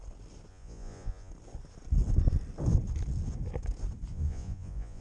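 Footsteps crunching through snow on a frozen lake, in a steady walking rhythm. From about one and a half seconds in, a louder low rumble of wind buffets the microphone.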